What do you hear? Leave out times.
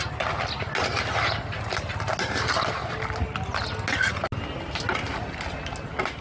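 Metal spatula scraping and clanking against a wok as crabs and leafy greens are stir-fried, with crab shells clattering over a steady faint hiss.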